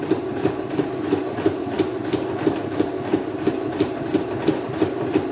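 Unthreaded electric sewing machine stitching slowly through a sheet of paper: a steady motor hum with a tick from each needle stroke, about three a second.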